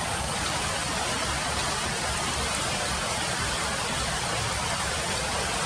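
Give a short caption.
Steady rain falling, an even unbroken hiss, with a few faint single taps of drops now and then.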